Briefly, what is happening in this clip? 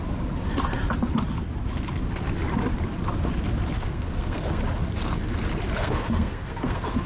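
Steady rush and rumble of water pouring through the open spillway gates, with wind buffeting the microphone.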